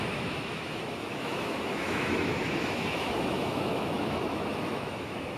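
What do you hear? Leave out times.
Ocean waves washing with wind, a steady rushing noise.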